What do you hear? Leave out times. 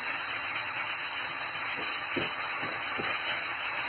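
Coriander leaves and stems frying in hot oil in a pan, giving a steady, loud hissing sizzle.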